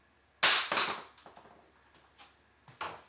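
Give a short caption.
Hard objects being handled.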